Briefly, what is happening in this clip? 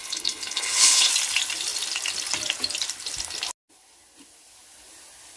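Banana halves sizzling in hot oil in a wok, with sharp clicks and scrapes of a metal spatula against the pan.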